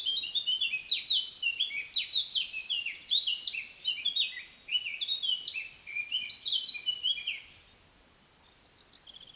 Soundscapes > Nature
Bird Chiffchaff ZipZalp Cevennes
The bird Chiffchaff (nearly solo) in the Cevvennes.
binaural-stereo, birdsong, Chiffchaff, field-recording